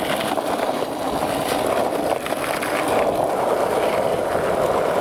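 Skateboard wheels rolling steadily over rough asphalt, a continuous rolling rumble.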